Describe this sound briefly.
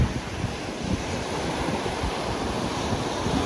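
Sea waves breaking and washing up a sandy beach.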